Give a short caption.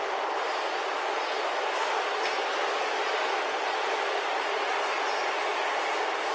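Steady rushing background noise, even and unchanging.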